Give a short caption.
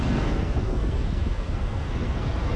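Rough, choppy inlet surf churning and washing in surges, mixed with heavy wind buffeting the microphone.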